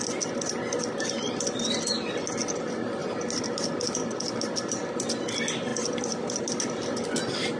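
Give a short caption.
Swivel vegetable peeler scraping the skin off a raw potato in quick repeated strokes.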